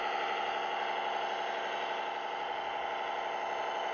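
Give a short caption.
Simulated diesel truck engine sound from a scale RC military 6x6 truck's sound module, running steadily as the truck tows a loaded lowboy trailer.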